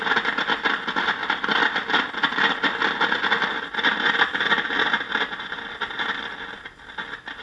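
RCA 8-X-541 tube radio's speaker giving out a loud crackling, rushing noise instead of a station, the same wherever the dial is tuned: a fault that showed up after the set was recapped. The noise grows fainter over the last few seconds.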